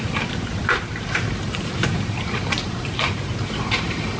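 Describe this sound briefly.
Close-up eating sounds of ripe jackfruit: wet, sticky clicks and smacks of the latex-laden flesh being handled and chewed.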